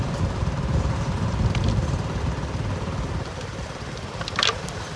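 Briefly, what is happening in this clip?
Road-roller engines running with a steady low rumble while compacting fresh asphalt.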